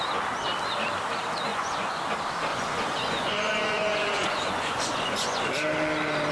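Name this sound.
sheep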